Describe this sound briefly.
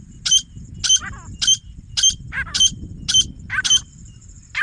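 A grey francolin pair calling.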